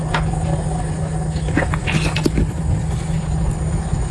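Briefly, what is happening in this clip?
A few faint clicks and clinks of a metal spoon and a plastic-capped bottle as fish sauce is poured into the spoon and tipped into a frying pan, over a low steady hum.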